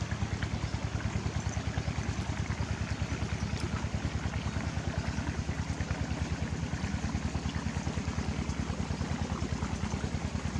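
An engine running steadily: a low hum with a fast, even pulse that does not change.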